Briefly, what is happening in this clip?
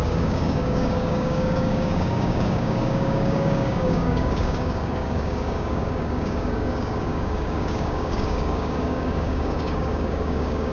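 Diesel engine of a 1998 MAN NG 262 articulated city bus accelerating, heard from inside the passenger cabin.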